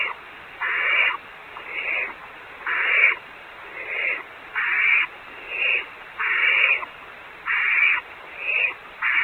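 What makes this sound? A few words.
barn owl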